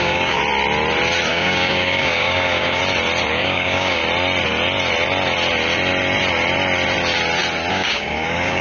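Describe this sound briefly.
Backpack brush cutter engine running under load as the blade cuts through weeds, its pitch wavering up and down as the load changes.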